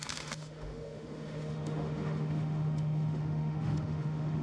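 Steady electrical hum from an open glass-door drinks cooler's refrigeration unit, growing louder as it goes on. A few sharp clinks of glass bottles being handled come in the first second.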